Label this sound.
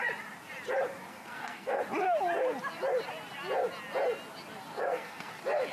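dog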